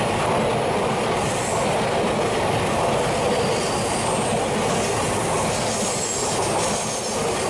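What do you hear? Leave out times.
A Taiwan Railways electric passenger train passing at close range, its wheels running over the rails in a continuous loud rumble.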